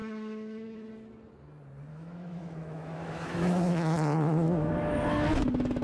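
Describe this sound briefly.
Rally cars driven flat out on a stage: an engine note grows louder and rises in pitch.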